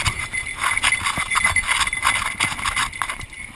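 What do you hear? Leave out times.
Mountain bike riding fast down a dry dirt singletrack: tyres crunching over dirt and stones, with continuous rattling and knocking of the bike over bumps and a low rush of wind, rising and falling with the terrain.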